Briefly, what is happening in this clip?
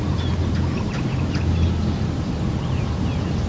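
Outdoor nature ambience: scattered short, high bird chirps and calls over a steady low rumble.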